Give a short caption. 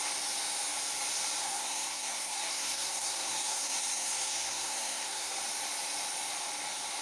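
Air-powered paint-shop equipment running steadily: a continuous hiss with several steady humming tones underneath.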